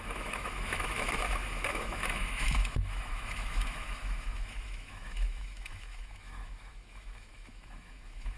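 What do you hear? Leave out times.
Downhill mountain bike ridden fast over a rocky dirt trail: wind buffeting a helmet-mounted camera, tyres rumbling over dirt and rock, and the bike rattling with sharp knocks from hits.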